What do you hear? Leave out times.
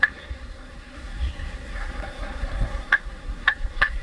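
Wild turkey yelping.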